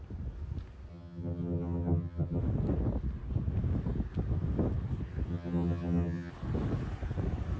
A stroll through an industrial estate
A walk on a windy day through an industrial estate
Road, beeps, estate, industrial, general-noise, Cars